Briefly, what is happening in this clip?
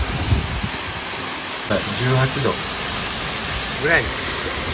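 Steady rushing of a waterfall pouring into a rock pool.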